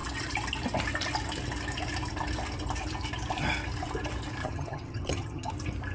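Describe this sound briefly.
Fruit juice pouring through a funnel into a glass gallon jug, a steady trickling stream splashing onto the foam building up at the bottom.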